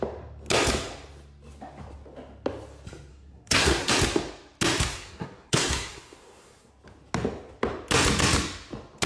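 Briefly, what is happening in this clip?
Porter-Cable pneumatic nailer firing about nine shots at uneven spacing, each a sharp crack with a short hiss after it, driving nails through crown molding at a miter joint.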